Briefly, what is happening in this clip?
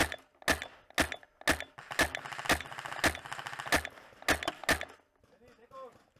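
Paintball markers firing.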